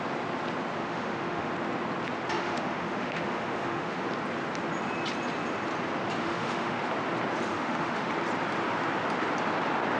Peel / Sainte-Catherine, Montréal, QC, Canada - Peel Street
Recording at the corner of Peel St and Saint-Catherine St. At one of the larger crossroads, we hear some morning commuters and workers travelling through. The sounds of winter tires rolling on the cold concrete streets, the sounds of a truck reversing into an alley, and with the lack of pedestrians there is little organic life present at this junction.
17 December, 09:15